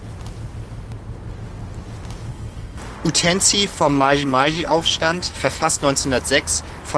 Echos unter der Weltkuppel 08 Über der Stadt MajiMaji